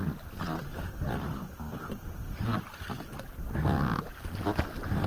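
Inflatable rubber boat being hauled through bog: the hull drags and scrapes over wet grass and mud, with repeated low, strained grunt-like sounds and rustling that grows stronger about three and a half seconds in.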